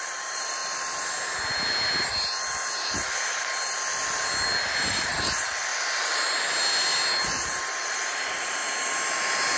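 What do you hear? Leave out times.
Dyson cordless stick vacuum with a pet grooming brush attachment, running steadily while it is drawn through an Akita's coat. The motor gives a high whine with several steady tones, and the rush of air swells and dips as the brush moves. A few soft low bumps come from handling.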